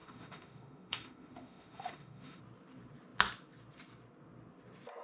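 A few light clicks and taps of small parts and hand tools being handled, the sharpest about three seconds in, over a low steady hum.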